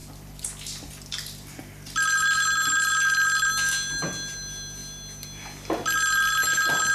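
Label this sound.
telephone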